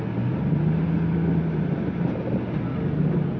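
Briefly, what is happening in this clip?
Pickup truck driving slowly across a rough dirt yard, heard from inside the cab: steady engine and tyre noise, the engine note rising and falling a little. The truck is carrying a heavy load of broken concrete.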